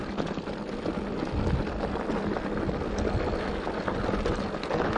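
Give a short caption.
Wind buffeting the microphone as a mountain bike descends a rocky singletrack, with the tyres crunching over loose stones and the bike clicking and rattling.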